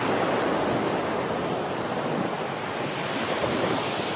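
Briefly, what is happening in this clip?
Heavy storm surf breaking and washing in, with wind buffeting the microphone.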